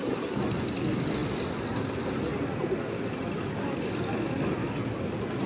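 Busy pedestrian street ambience: a steady low rumble with indistinct voices of passers-by.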